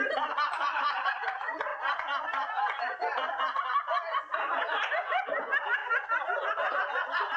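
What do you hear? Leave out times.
A group of people laughing together, many voices overlapping without a break.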